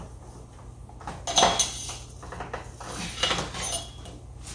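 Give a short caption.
Wet cloth rag wiping a stainless steel refrigerator door, with a few short rubbing and scrubbing sounds.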